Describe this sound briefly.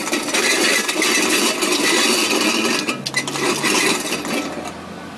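Small battery-powered hobby motor running a homemade soda-can car, whirring and rattling as it turns the tin-can drive wheel.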